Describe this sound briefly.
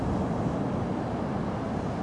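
Small ocean waves breaking and washing up a sandy beach.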